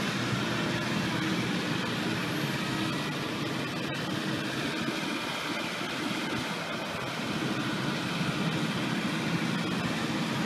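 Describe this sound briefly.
Diesel engine of a tracked excavator running steadily as it moves and works over dirt.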